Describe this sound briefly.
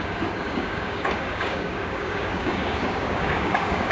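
South Western Railway Desiro electric multiple unit approaching and running alongside the platform.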